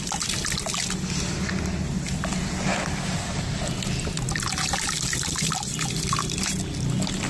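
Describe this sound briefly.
Wet sand-and-cement chunks squeezed and crumbled by hand in a plastic basin of muddy water.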